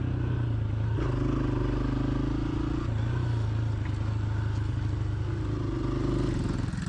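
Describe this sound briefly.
A motor vehicle engine running steadily.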